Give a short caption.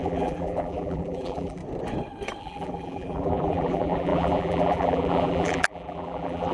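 Mountain bike descending a dirt singletrack, heard from a camera on the rider: wind buffeting the microphone and tyres rumbling over the trail, with the rear freewheel hub buzzing at times as the rider coasts.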